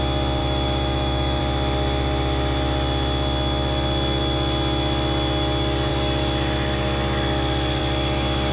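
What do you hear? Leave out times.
Giraffe Tools Grandfalls electric pressure washer running steadily under load, its motor and pump humming without a break while it feeds a foam cannon, with the hiss of the foam spray.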